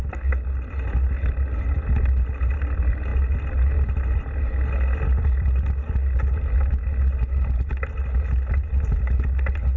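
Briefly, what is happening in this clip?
Ride noise from a moving mountain bike heard through a bike- or body-mounted action camera: a loud, steady low rumble of wind and vibration over tyres rolling on a dirt trail.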